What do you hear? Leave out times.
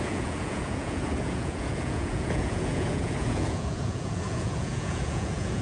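Surf washing up onto a sandy beach.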